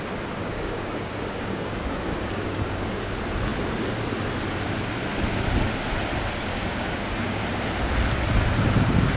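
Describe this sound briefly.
Floodwater rushing steadily through a roadside ditch.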